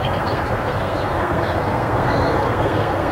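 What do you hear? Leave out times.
Boeing 777-200ER on final approach.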